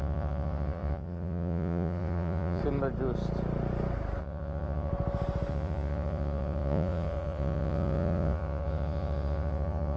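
Husqvarna 401's single-cylinder engine running as the motorcycle is ridden, heavier under throttle from about a second in until about four and a half seconds, then settling to steady pulses. A steady high whine runs along with the engine.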